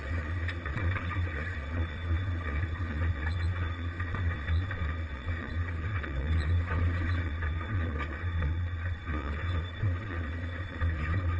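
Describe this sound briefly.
1988 Jeep Wrangler YJ crawling over a rocky trail: a steady low engine and drivetrain rumble with scattered knocks and rattles as the tires climb over loose rock.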